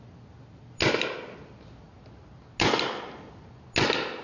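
Paintball marker firing three single shots, each a sharp pop with a short fading tail: the second nearly two seconds after the first, the third about a second later.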